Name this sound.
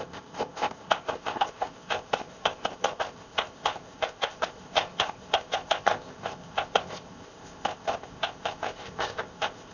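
knife chopping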